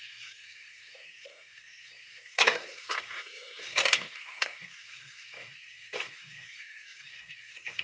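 Several sharp metallic clinks, a second or so apart, as a roller chain, sprocket and nut are handled in a power tiller's rotary chain case, the loudest about two and a half seconds in, over a steady high hiss.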